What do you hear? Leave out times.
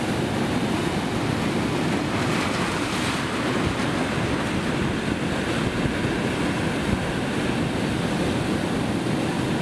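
Ocean surf breaking on a rocky shore.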